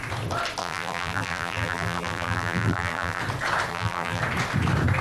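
Audience clapping, fading away near the end.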